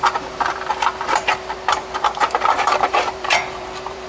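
Thin sheet-metal exhaust manifold heat shield being bent and worked by hand, giving a quick, irregular run of metallic clicks, crinkles and rattles.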